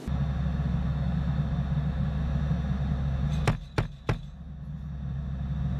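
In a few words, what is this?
autocannon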